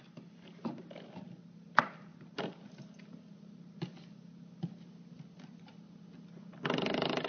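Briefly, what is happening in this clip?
Spring door stopper being twanged and rattled by a puppy biting and pawing at it: a run of sharp snapping clicks.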